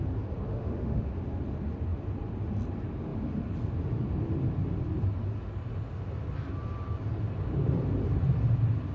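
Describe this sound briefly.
Distant aircraft engines droning at an air show.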